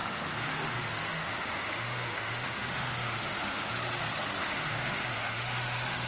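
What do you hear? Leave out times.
Steady splashing of a garden fountain's water jets, with a low, steady engine drone underneath.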